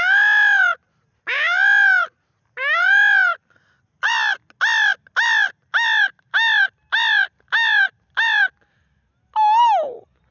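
A man's voice mimicking a peacock's call. It starts with four long, arching wails, then a fast run of about nine short calls, then two calls that drop in pitch near the end.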